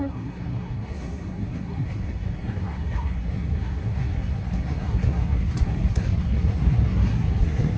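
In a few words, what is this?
train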